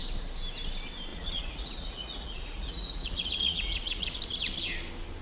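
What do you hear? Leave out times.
Several songbirds singing at once: a continuous chorus of overlapping high chirps and trills, over a faint low background hum.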